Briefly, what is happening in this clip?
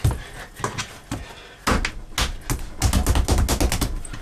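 Bread dough being kneaded by hand on a kitchen worktop: irregular thumps and slaps of dough and hands against the counter.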